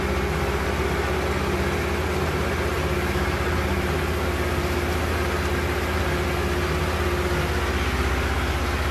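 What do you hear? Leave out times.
A tractor's diesel engine running steadily at a constant speed, heard close up from the driver's seat, working a rotary hay tedder.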